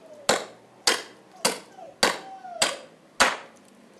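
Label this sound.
khukuri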